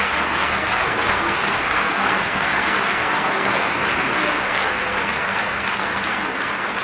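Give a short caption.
Audience applauding.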